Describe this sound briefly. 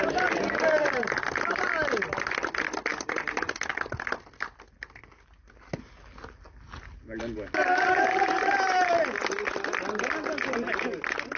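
A small group of people clapping by hand in two long bursts with a short lull between, men's voices calling out over the clapping.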